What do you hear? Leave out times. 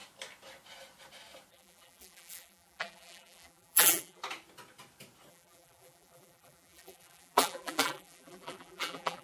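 Sparse light clicks and knocks of a plywood router tabletop.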